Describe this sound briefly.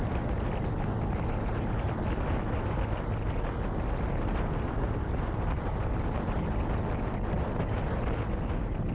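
Steady wind rush over the microphone while riding a Honda PCX 125 scooter at speed, its single-cylinder engine running underneath without a break.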